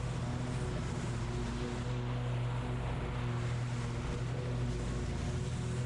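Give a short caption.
Petrol lawn mower engine running at a steady speed with an even hum.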